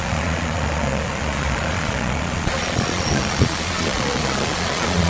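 Lifted Nissan Titan pickup's 5.6-litre V8 running at low speed, a steady low rumble as the truck sits and creeps in the car wash bay.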